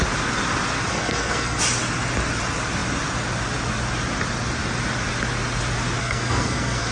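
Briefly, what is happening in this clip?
2008 Ford Mustang's 4.6-litre V8 idling steadily, a low even hum.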